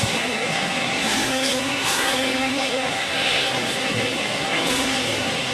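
Steady background hum and hiss, with a constant low droning tone.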